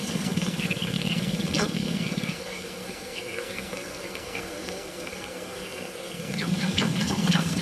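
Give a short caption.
A lek of sharp-tailed grouse calling and dancing: a dense patter of short clicks and brief calls, with the rattle of displaying males' stamping feet and tail feathers.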